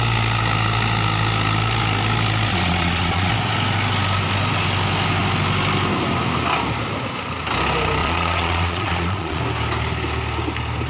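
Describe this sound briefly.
Mahindra 575 DI tractor's four-cylinder diesel engine running steadily under load, pulling a fully loaded trolley.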